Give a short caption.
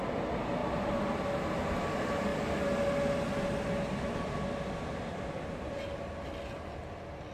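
Locomotive-hauled passenger train pulling into a station and passing close by, its wheels and coaches rumbling and a steady whine sounding over the top.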